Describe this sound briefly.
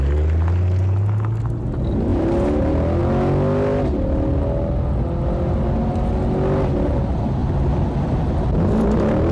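Chevrolet C8 Corvette Stingray's mid-mounted 6.2-litre V8. After a few light clicks.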